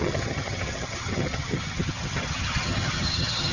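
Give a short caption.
Narrow-gauge steam locomotive standing at the platform.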